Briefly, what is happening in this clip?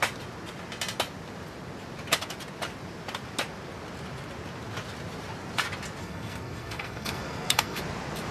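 Thin stainless-steel plates of a folding Ruetbiden Fire Crown fire pit clinking and clicking against each other as they are slotted together.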